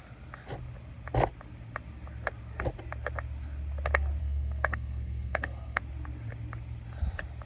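Screwdriver turning a screw in the plastic face of a three-outlet power tap: irregular small clicks and scrapes of the tip on the screw head, over a low rumble that is loudest midway.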